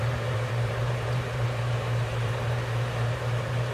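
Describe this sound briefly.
A steady low hum with a faint even hiss over it, unchanging throughout.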